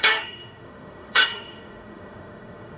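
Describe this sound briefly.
Metal hose fittings clinking: the brass coupling and curved metal inlet pipe of a metal wall-mount hose reel knock against each other and the reel as they are fitted, giving a series of sharp, ringing clinks.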